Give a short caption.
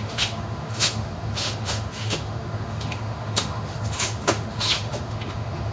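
Close-up mouth sounds of eating boiled turkey neck.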